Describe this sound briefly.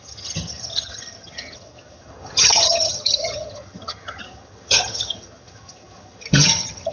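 Hands scraping and patting dry, stony soil around a planted seedling.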